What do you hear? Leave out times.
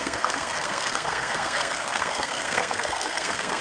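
A small spring-fed creek trickling and gurgling steadily over rocks.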